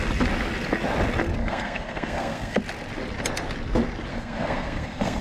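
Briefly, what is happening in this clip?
Mountain bike riding over rough trail: steady tyre and wind rumble, broken by sharp knocks and rattles as the bike hits bumps.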